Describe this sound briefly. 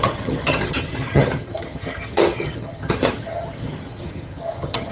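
Scattered clicks and clinks of utensils against a metal pot and a plate as boiled greens are picked out.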